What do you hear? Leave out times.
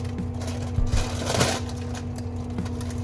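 Scissors snipping through parchment paper, a series of short, irregular snips with paper crinkling and rustling between them.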